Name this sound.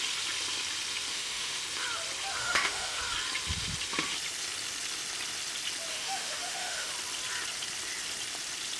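deep frying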